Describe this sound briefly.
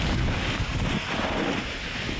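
Wind buffeting an action camera's microphone in a steady rumble, with skis scraping and crunching over chopped-up snow.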